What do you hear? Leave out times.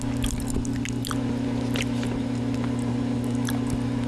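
Close-miked chewing and crunching of food.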